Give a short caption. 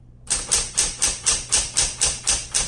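Smith Corona Electra 220 electric typewriter being typed on.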